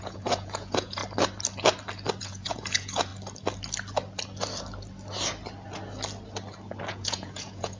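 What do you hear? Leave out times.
A person eating chicken biryani and raw cucumber by hand, close to the microphone: chewing with many irregular sharp crunches from bites of cucumber. A steady low hum runs underneath.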